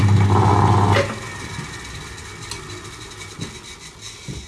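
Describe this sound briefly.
Drummond B-Type lathe, built early in the last century, running with a steady hum.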